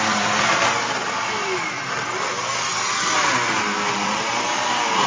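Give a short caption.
Corded electric chainsaw cutting into clay, its motor pitch wavering up and down as the chain bites and frees.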